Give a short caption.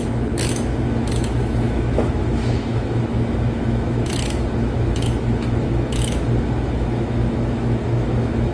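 Socket ratchet wrench clicking as a bolt is run in on an engine timing gear: scattered clicks.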